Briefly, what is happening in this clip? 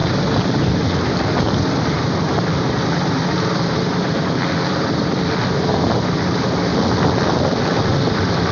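Military transport helicopter's main rotor and turbine engines running loud and steady as it takes off and flies overhead.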